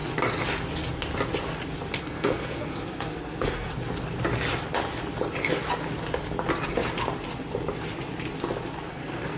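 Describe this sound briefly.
Wooden spatula stirring and tossing chunks of chicken, shallots and lemongrass in a large metal wok, with irregular scrapes and knocks against the pan.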